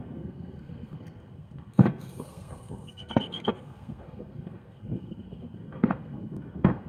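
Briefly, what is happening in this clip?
Fireworks going off at a distance across a city, about six scattered bangs and pops of differing loudness with a low rumble between them. A faint steady high tone runs underneath.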